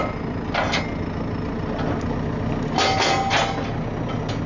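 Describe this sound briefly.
JCB backhoe loader's diesel engine running steadily, with about eight sharp clunks as its pallet forks are worked around the stone pallets.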